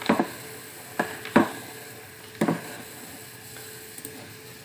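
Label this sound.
clicks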